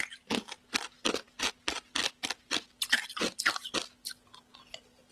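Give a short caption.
Hard ice chunks coated in green powder being bitten and chewed close to a lapel microphone: rapid, steady crunching that goes on with hardly a pause.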